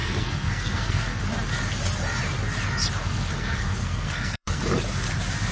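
Outdoor farmyard ambience: a steady low rumble with faint bird calls in the background. The sound cuts out for a split second about four and a half seconds in.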